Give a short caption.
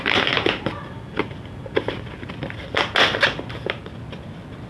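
Stiff white paper bags being opened and worked by hand, crinkling in irregular bursts with short pauses between them.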